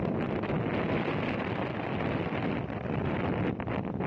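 Wind buffeting the microphone of a moving motorcycle: a steady, loud rush of noise.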